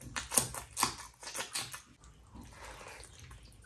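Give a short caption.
Wet smacking and squelching of someone eating rice and curry.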